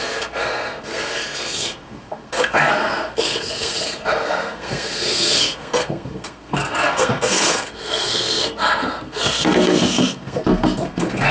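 A man breathing hard through his mouth in a run of quick, hissing breaths from the burn of an extremely hot chili chip. One louder burst comes about nine and a half seconds in.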